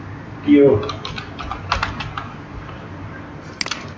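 Computer keyboard being typed on: a quick run of keystrokes as a word is entered, then a couple of sharper clicks near the end.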